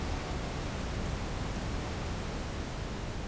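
Steady static-like noise hiss, slowly fading.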